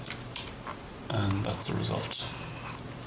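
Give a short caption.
Stylus tapping and clicking on a tablet screen as figures are handwritten: a few sharp clicks.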